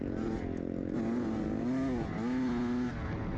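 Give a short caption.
Dirt bike engine running.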